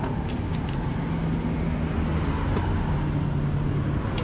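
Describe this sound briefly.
Road traffic running close by.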